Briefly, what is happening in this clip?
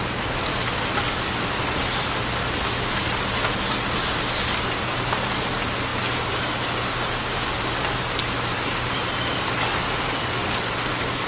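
Steady rain falling: an even hiss with scattered ticks of single drops, over a low steady hum.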